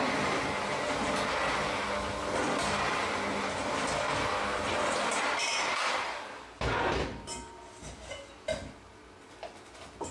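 Electric hand mixer with dough hooks running steadily in a stainless steel bowl of dough, switched off about six seconds in. A loud clatter follows, then a few light knocks as the dough is worked by hand in the bowl.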